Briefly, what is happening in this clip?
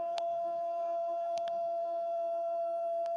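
A sports commentator's goal call.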